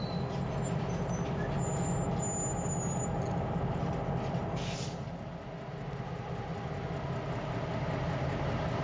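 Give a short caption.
EMD MP15AC switcher locomotive's 12-cylinder two-stroke diesel running steadily as a cut of freight cars rolls by on the rails.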